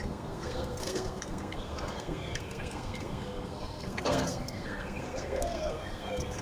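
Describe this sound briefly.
Feeding birds calling faintly: low repeated curving notes throughout.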